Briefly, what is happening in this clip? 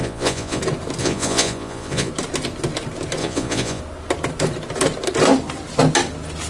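Light metallic clicks and taps of hand tools and small radio parts being handled while a CB radio's metal chassis and connector are taken apart.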